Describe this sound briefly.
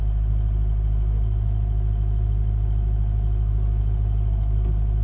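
John Deere 50G compact excavator's diesel engine running steadily, a deep even rumble with a constant pitch.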